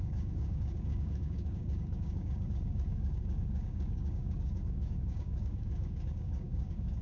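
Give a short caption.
A 2000 Pontiac Trans Am's 5.7-litre LS1 V8, fitted with an aftermarket cam, comes down off a rev into a steady idle at about 1,000 rpm, heard from the driver's seat.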